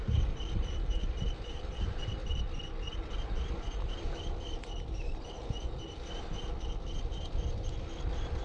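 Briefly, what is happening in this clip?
Over-tightened bicycle chain, run with no slack, giving a fast, pulsing high-pitched whine as the bike is pedalled, rising and falling slightly in pitch with pedalling speed. Wind buffets the microphone in low gusts underneath.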